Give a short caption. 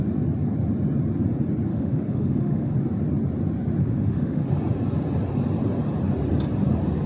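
Steady low roar inside the cabin of a Boeing 787 airliner in flight: engine and airflow noise. Its tone shifts slightly a few times along the way.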